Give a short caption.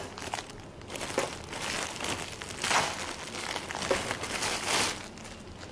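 Plastic packaging crinkling and rustling in irregular bursts as items are handled close to the microphone.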